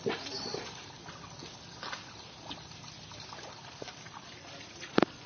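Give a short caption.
Shallow water in a flooded rice paddy, splashing and trickling faintly as rice seedlings are pushed into the mud and bare feet wade through it.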